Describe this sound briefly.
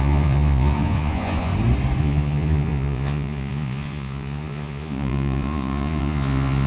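Engine of a canal-cleaning workboat running steadily with an even hum as it works its hydraulic leaf rake.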